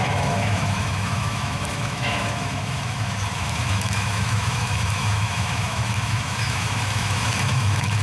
snow storm in Berlin during Radio Aporee Maps workshop. recorded with contact mics
Berlin, Deutschland, European Union